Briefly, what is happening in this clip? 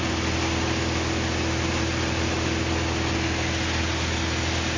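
Piper Turbo Arrow's turbocharged six-cylinder engine and propeller droning steadily in cruising flight, heard from inside the cabin.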